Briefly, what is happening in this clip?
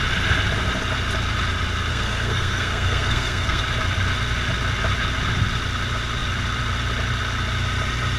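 Motorcycle engine running steadily at low speed, with wind noise on the mounted camera's microphone.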